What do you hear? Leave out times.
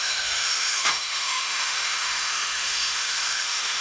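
Bench-mounted table saw ripping wooden planks lengthwise into strips: a steady high whine from the running blade mixed with the noise of the cut, dipping briefly between passes.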